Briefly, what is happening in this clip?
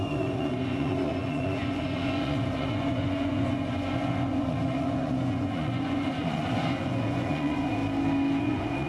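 A live band playing a dark, droning ambient passage of sustained low tones and chords.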